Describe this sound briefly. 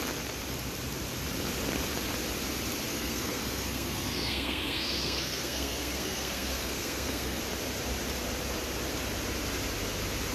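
Heavy rain pouring down onto a flooded street in a dense, steady hiss.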